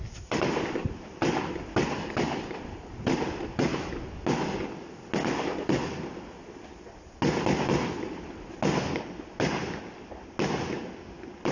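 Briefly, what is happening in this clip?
Aerial fireworks bursting overhead: a long run of sharp bangs at an irregular pace, often two or three close together, each trailing off in a brief echo.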